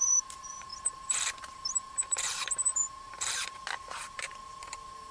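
Sped-up workshop handling noise: scattered quick clicks and knocks of plywood model parts being handled on a workbench, with a few short high chirps, over a steady high tone.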